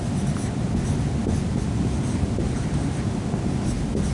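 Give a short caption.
Whiteboard marker writing on a whiteboard.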